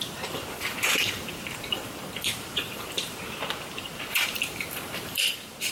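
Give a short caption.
Eating sounds of someone gnawing and sucking meat off grilled chicken feet held in the fingers: faint, scattered lip smacks and wet clicks.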